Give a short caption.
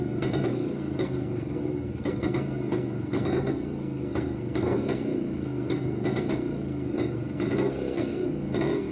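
Jawa 250 single-cylinder two-stroke motorcycle engine idling.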